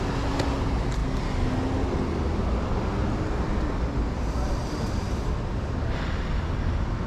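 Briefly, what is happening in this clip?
City road traffic heard from a moving bicycle, under a steady low rumble of wind and road noise.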